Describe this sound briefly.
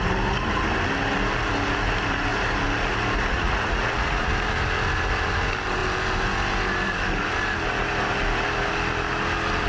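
Crate sprint car's GM 602 crate V8 engine running steadily at an even, moderate pace, with only small rises and falls in pitch.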